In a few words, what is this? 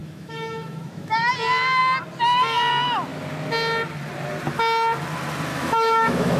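vehicle horn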